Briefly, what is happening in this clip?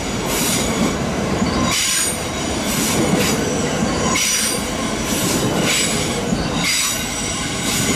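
ÖBB Nightjet coaches rolling through curved points, their wheels squealing in high tones that come and go over a steady rumble.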